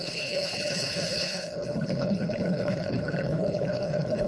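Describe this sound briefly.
Scuba diver breathing through a regulator underwater.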